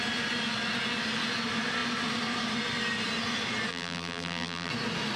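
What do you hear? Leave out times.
Double-stack container train rolling past: a steady, unbroken noise of steel wheels running on the rails, with a low steady hum under it.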